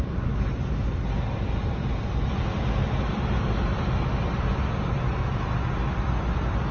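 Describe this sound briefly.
Steady road noise inside a moving car.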